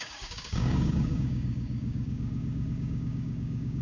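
Ford F-150 engine starting with its exhaust system removed: the starter cranks briefly, the engine catches under a second in and runs at a loud, steady idle through the open exhaust.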